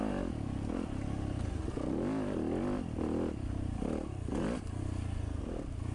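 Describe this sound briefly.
Yamaha YZ250FX dirt bike's four-stroke single-cylinder engine running under load, revs rising and falling with the throttle, with frequent knocks and rattles from the bike bouncing over the bumpy, whooped-out trail.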